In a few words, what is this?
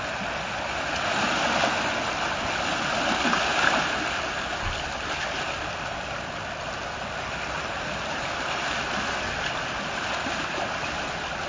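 water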